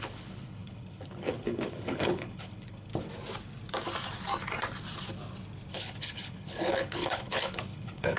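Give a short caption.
Cardstock, a thin metal cutting die and acrylic die-cutting plates being handled and set down on a craft mat: irregular rustles, taps and clicks.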